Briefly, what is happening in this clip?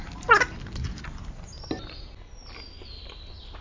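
Close-up eating sounds: wet chewing, lip-smacking and finger-sucking, with a metal spoon scooping and tapping gravy onto the plate.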